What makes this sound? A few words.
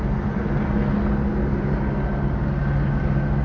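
traffic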